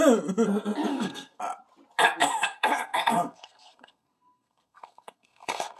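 A person's loud throat noises: a long one lasting about two seconds, another starting about two seconds in, and a short one near the end.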